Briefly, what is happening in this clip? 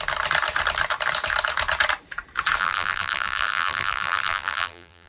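Kemove Snowfox 61 mechanical keyboard with lubed and filmed Banana Split linear switches being typed on: fast runs of keystrokes broken by short pauses.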